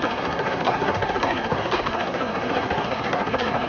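Homemade Bidini-type magnet motor running, its disc rotor turned by pulsed driver coils: a steady mechanical whir with a few faint ticks.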